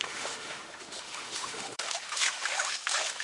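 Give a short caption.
Choppy lake water splashing and sloshing against an inflatable pack raft, with paddle strokes splashing, in an irregular, uneven stream.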